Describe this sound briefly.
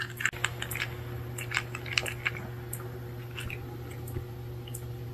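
Two cats crunching dry kibble from a tray: rapid small clicks and crunches of chewing.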